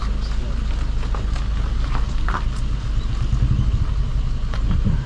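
Suzuki car's engine and tyres heard from inside the cabin as a steady low rumble while it rolls slowly over a wet gravel drive, with scattered light ticks.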